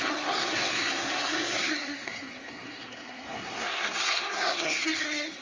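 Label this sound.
racing motorcycle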